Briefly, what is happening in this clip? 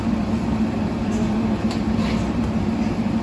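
Kitchen knife slicing and dicing sausage on a marble counter: irregular sharp taps of the blade striking the stone.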